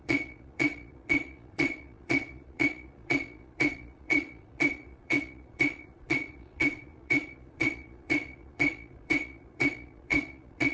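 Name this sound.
drum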